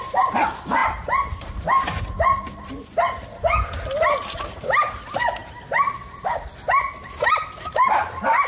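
A dog barking over and over in short, high-pitched barks, about three a second.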